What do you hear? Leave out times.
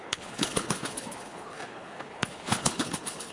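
A string-bed competition trampoline rattling and clanking at each landing as a gymnast bounces high.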